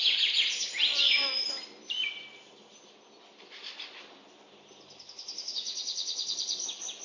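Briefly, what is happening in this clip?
Several songbirds singing.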